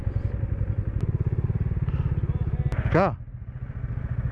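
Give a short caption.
Motorcycle engine running under way with a steady low pulse, heard from the rider's seat.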